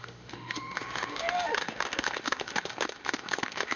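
A few people clapping, the irregular claps starting about one and a half seconds in and building. A voice calls out briefly just before.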